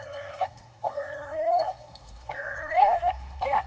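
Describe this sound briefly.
Beagles baying on a rabbit's trail: a string of drawn-out, pitch-bending bawls mixed with short chop barks, coming irregularly as the hounds run the track.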